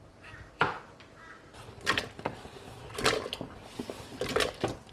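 A string of short, sharp knocks from potatoes being cut on a wooden chopping board and pushed off the board into a pot of water.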